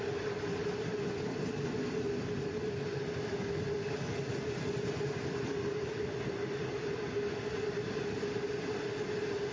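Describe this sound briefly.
Long freight train running on the track: the steady rolling noise of wagon wheels on rail, with a steady tone held over it.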